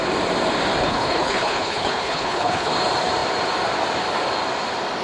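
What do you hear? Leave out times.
Boeing 767-300F freighter's turbofan engines at low taxi power as the jet taxis by.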